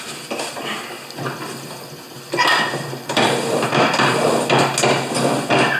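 Metal clinks and knocks from a Toro snowblower's friction drive wheel and drive plate being wiped down with a rag. Faint rubbing at first, then a quick run of sharp clatters from about halfway in.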